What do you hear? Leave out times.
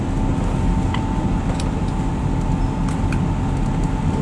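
Passenger saloon of a Class 175 diesel multiple unit under way: a steady drone of the underfloor diesel engines and transmission with the rumble of wheels on the track and a couple of steady whining tones.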